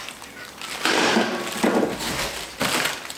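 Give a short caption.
Packaging being handled: plastic wrap crinkling and cardboard and foam scraping and knocking in irregular bursts as parts are lifted out of a cardboard shipping box.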